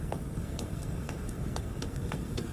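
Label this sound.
cutlery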